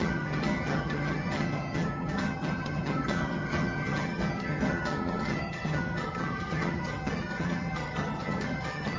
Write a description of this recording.
a band playing in the Detenice tavern